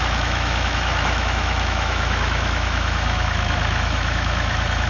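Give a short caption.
Small tractor's diesel engine running.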